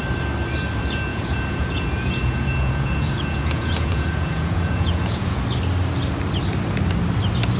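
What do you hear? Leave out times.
Small birds chirping repeatedly over a steady low rumble of nearby road traffic.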